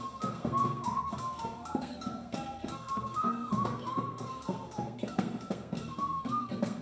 Harare South, Harare, Zimbabwe - FFGH-artists-impromptu
You are listening to an impromptu sound piece produced by a group of artists, poets, storytellers, and cultural producers participating in a workshop at First Floor Gallery Harare (FFGH). We edited it together in the open source software Audacity. FFGH is located in the inner city; traffic is dense, also online. So, we had to comfort ourselves with “dry” exercises via pdf’s, screenshots and screen-movies of online sites. The track had to be uploaded in nightshift to the All Africa Sound Map later.
The workshop was addressing the possibilities of sharing multimedia content online, introduced by radio continental drift.
The track is also archived here: